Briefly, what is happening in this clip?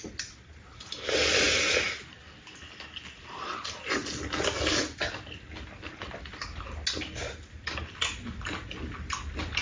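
Metal spoons and chopsticks clinking against bowls and a steel tray during a meal.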